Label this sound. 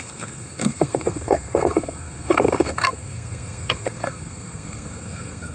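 honey bees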